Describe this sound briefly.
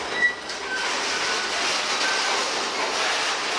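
Freight train of covered hopper wagons and tank wagons rolling past, wheels clacking steadily over the rail joints.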